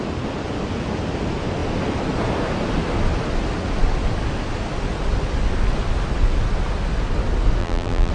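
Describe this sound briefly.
Wind gusting over the microphone: a steady rushing noise with low buffeting rumbles that rise and ease.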